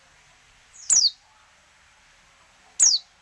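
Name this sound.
white-eye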